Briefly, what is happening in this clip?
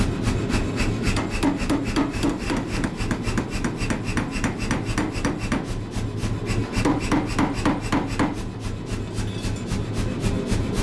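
Power hammer with flat dies striking a red-hot leaf-spring steel bar in a fast, even run of blows, drawing the steel out, over the steady hum of the machine. The blows ease off briefly a few times as the bar is moved.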